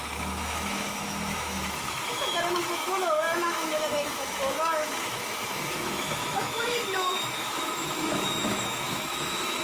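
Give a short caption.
Electric hand mixer running steadily with a high whine, its beaters whipping a white foamy meringue mixture in a stainless steel bowl.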